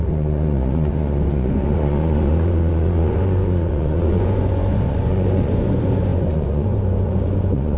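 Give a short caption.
Polaris RZR Pro XP side-by-side's engine running steadily while driving off-road, its note shifting in pitch a few times as the throttle changes.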